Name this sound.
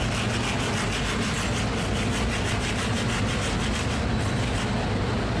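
engine, knife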